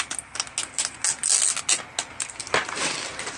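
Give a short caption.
Fingernails picking and scratching at a plastic DVD case and peeling off its security sticker labels.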